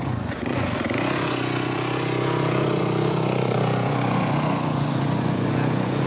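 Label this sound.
dirt bike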